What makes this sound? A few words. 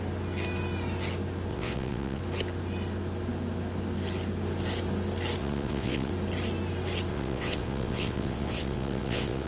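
nail file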